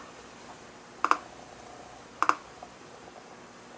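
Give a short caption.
NE555 'raindrop' circuit kit blipping through a tiny, poor-quality speaker.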